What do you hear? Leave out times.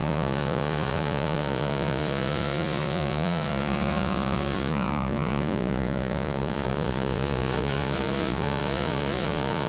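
Onboard sound of a 125cc micro sprint car engine running on a dirt oval, its pitch rising and falling with the throttle.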